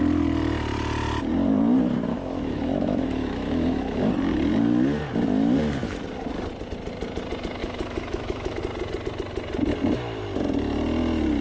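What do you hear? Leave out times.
Off-road dirt bike engine revving up and down in short bursts while picking over rocks.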